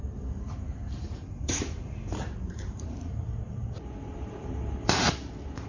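Stick-welding arc struck in short bursts on steel sprockets: brief sharp crackles, faint at first, then two louder ones in the second half, over a low hum.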